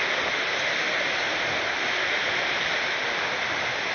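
Ocean surf washing onto the beach: a steady, even rush with no breaks.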